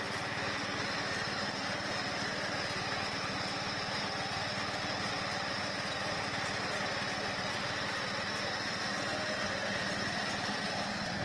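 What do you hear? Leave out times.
Power weeder's Honda 7 hp engine running steadily under load while its reaper attachment's cutter bar mows weeds.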